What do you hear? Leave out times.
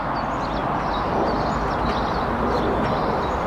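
Birds chirping and twittering over a steady outdoor background hiss.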